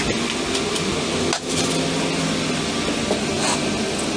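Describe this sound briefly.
Scratchy rubbing as the steel head of an old ball-peen hammer is scoured by hand with an abrasive, in long strokes broken by short pauses.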